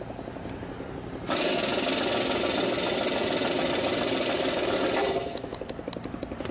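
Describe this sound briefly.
Military helicopters flying low overhead: a steady, fast chop of rotor blades over engine noise.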